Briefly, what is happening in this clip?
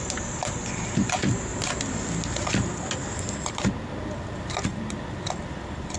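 Fingers pressing and poking soft homemade slime in a bowl, making irregular sharp sticky clicks and pops.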